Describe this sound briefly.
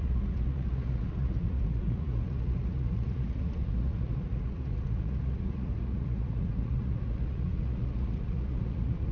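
Steady low rumble of a car driving at road speed, heard from inside the cabin: engine and tyre noise on asphalt.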